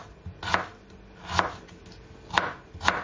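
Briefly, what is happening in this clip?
Kitchen knife slicing fresh ginger root on a wooden cutting board.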